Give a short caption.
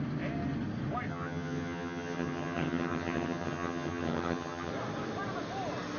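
A field of 358 modified dirt track cars' V8 engines running together in a steady, loud drone as the pack circles the track, with voices mixed in.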